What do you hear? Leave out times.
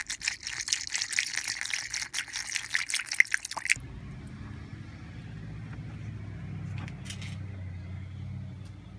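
Coolant glugging and splashing as it pours from a gallon bottle through a funnel into the radiator filler neck.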